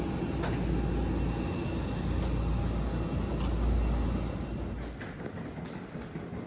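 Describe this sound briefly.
Outdoor airport apron noise: a steady low rumble with a faint steady whine.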